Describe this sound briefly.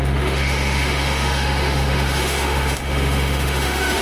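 Baumalight hydraulic tree saw on a John Deere compact diesel tractor cutting through a tree trunk: the saw blade grinding through the wood over the steady low drone of the tractor's engine.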